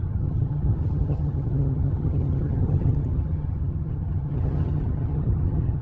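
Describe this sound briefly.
Steady low road and engine rumble of a car driving along, heard from inside the cabin.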